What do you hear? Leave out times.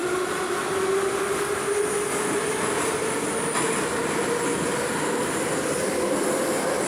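Moscow metro train heard from inside the car as it pulls away from a station.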